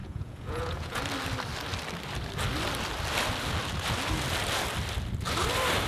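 Wind buffeting the microphone, with the stiff, crisp cloth of a new spinnaker rustling and the line running as the sail is hoisted up the mast in its sock.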